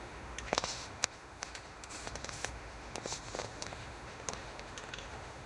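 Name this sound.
spray can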